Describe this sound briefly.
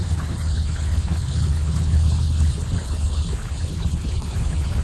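Backyard koi pond's rock waterfall running, a steady splashing trickle of water, over a steady low rumble.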